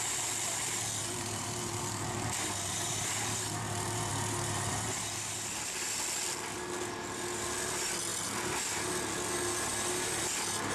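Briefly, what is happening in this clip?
Railway ballast tamping machine at work: its engine running while the hydraulic tamping tines vibrate and are driven into the ballast beneath the ties, a continuous loud, buzzing, jackhammer-like clatter.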